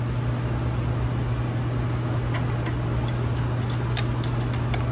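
Steady hum of a shop fan. From about halfway in comes a run of sharp, irregular metal clicks as a wrench is set on and worked against a cam sprocket bolt of a Subaru EJ25 engine while its timing belt is fitted.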